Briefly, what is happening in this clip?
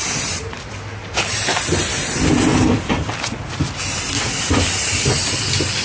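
Aerosol spray-paint can hissing in long bursts as paint is sprayed.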